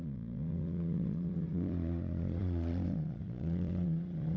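Polaris RZR side-by-side engine revving up and down in several blips as the machine crawls up rocky ledges under load.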